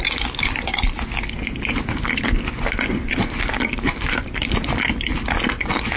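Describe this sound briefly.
Close-miked bites and chewing of soft, chewy Korean rice cake (tteok), with many small mouth clicks throughout.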